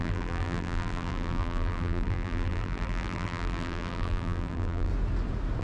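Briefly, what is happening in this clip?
Road traffic noise: a vehicle passing.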